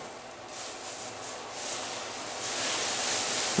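Cut strips of plastic shopping bags rustling as a bundle of them is grabbed and lifted, the rustle growing louder over the first couple of seconds.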